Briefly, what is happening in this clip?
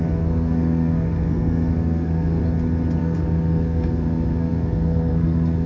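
Steady loud drone of an Airbus A320-family airliner's jet engines heard inside the cabin during the climb after takeoff.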